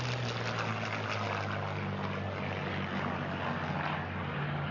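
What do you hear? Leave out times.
P-51 Mustang's Packard/Rolls-Royce Merlin V-12 engine and propeller on a low flypast.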